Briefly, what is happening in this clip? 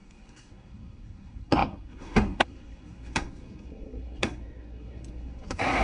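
An electric kettle is plugged into a wall socket and switched on, giving a series of sharp plastic clicks and knocks.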